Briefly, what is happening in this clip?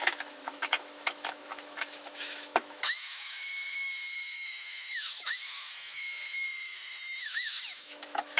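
A handheld electric power tool runs with a high-pitched motor whine in three bursts, its pitch dipping briefly as it bites into the wood. Between the bursts and after the last one, a steady low hum carries on.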